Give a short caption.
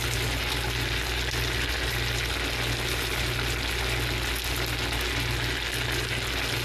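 Shrimp frying in a pan of olive oil and Italian dressing: a steady sizzle with an occasional small pop.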